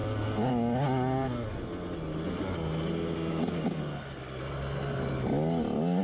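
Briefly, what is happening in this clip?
Two-stroke dirt bike engine being ridden hard, revving up and down over and over as the throttle is opened and closed.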